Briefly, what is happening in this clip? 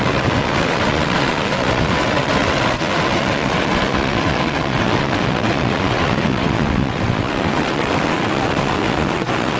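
Langfossen waterfall cascading down bare rock and pouring into the fjord: a loud, steady rush of white water.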